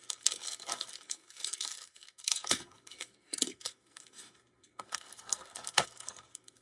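Small clear plastic bag crinkling and rustling in the hands as it is handled and opened, with a few sharp clicks of small plastic toy pieces, the loudest about five and a half seconds in.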